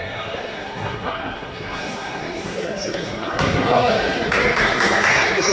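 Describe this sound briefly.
Players' voices calling out across a reverberant gymnasium during a basketball game, with a basketball bouncing on the hardwood floor.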